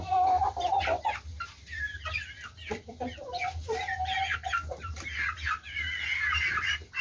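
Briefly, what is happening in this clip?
Chickens clucking and calling on and off in short bouts, some calls low and others higher and busier.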